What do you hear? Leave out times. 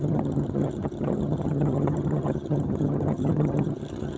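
Travel noise from riding along a road in a moving vehicle.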